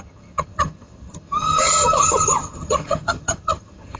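A woman's high-pitched, wheezing, cackling laughter in short gasping bursts, with a longer run of squealing laughs about halfway through.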